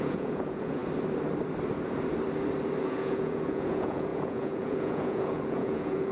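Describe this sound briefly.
Speedboat running at high speed: a loud, steady engine drone with a constant hum, over the rush of water and spray along the hull.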